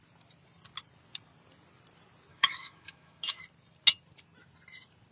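Metal fork and spoon clinking and scraping on a ceramic plate while eating: scattered sharp clicks and a few short scrapes.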